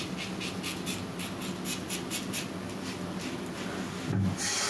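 Plastic double-edge safety razor with a Mühle blade scraping through lathered stubble in short quick strokes, about three a second, faint. Near the end a knock, then a tap starts running into the sink.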